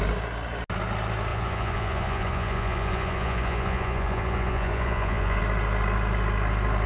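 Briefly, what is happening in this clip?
Heavy diesel engine of earth-moving machinery running steadily.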